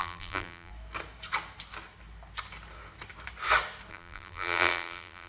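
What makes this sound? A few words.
ice chewing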